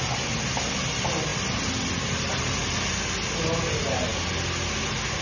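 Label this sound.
noise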